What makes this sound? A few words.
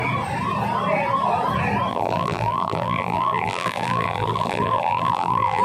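siren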